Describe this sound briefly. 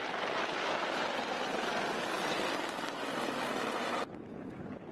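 Mi-24 attack helicopter flying past, its rotor and twin turbine engines making a loud steady rush.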